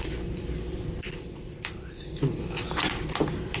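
Crinkling and crackling of a shiny plastic blind-bag wrapper being pulled and worked open by hand, a scattering of short sharp crackles.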